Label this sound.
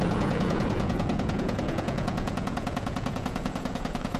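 machine gun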